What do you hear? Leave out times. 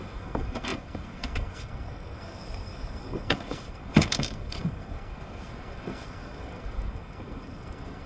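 Steady wind and water noise around a small fishing boat at sea.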